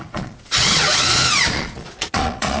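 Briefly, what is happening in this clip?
A power drill runs in short bursts.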